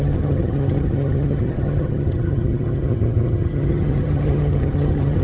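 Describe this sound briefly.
Car engine and road noise picked up by a dash camera inside the cabin.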